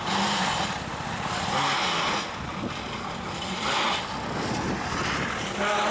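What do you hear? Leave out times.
Steady, loud noise of running motors.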